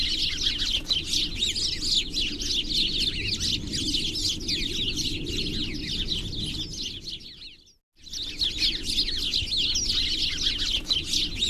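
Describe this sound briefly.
Dense chorus of many small birds chirping and twittering over a low steady background hum.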